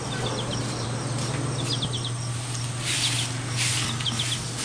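A short straw hand broom swishes across bare dirt in two strokes about three and four seconds in. A small bird chirps in quick bursts of three or four notes, and a steady low hum runs underneath.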